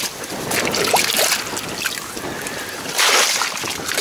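Rustling and scraping as someone moves about in an inflatable boat among reeds, handling a plastic box. Two loud rustles, one at the start and one about three seconds in, with fainter rustles and a couple of short squeaks about a second in.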